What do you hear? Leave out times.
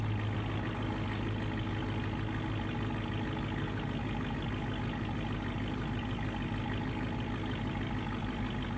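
A 2019 Dodge Challenger Redeye's supercharged 6.2-litre HEMI V8 idling steadily through two Vibrant 1769 mufflers and quad tailpipe tips, with a deep, low exhaust note.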